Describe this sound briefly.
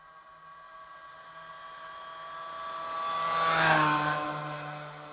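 Honda Camino two-stroke moped, tuned with a 70cc Athena cylinder and a Leovince exhaust, riding past at a steady high engine note.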